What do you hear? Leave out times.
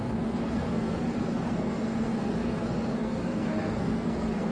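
Steady, loud hum and hiss of background noise, unchanging, with a low droning tone.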